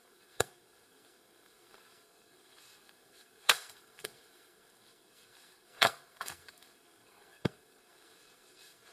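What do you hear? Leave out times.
Axe chopping firewood on a chopping block.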